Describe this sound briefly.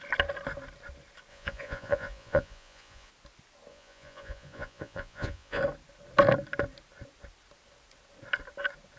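Underwater clicks and knocks from a diver's gear and movements, heard through a camera housing. They come in three irregular bouts.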